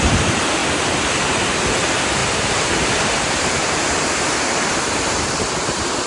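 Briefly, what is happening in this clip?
Steady rushing of a river pouring over a weir, an even wash of water noise.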